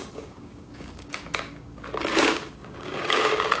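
Plastic snack wrapper crinkling and rustling as it is handled and pulled open, with a few sharp crackles at first and two louder bursts of rustling, one in the middle and one near the end.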